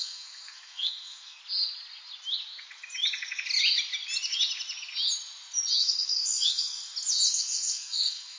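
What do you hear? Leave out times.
A songbird singing, repeating the same phrase of sharp down-slurred whistles and quick trills again and again, over a steady hiss.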